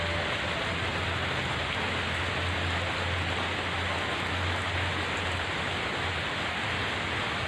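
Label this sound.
rain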